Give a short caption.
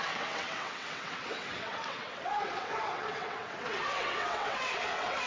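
Ice hockey game in an arena: sticks and puck knocking, with thuds and slams against the boards, under spectators' shouting throughout.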